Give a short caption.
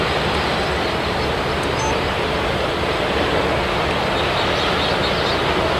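Steady outdoor background noise: an even hiss with a low rumble underneath and no distinct event.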